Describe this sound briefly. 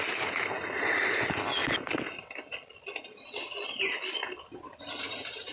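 Rustling and crackling of leaves and branches with footsteps on dry leaf litter, a busy spread of small clicks and crunches.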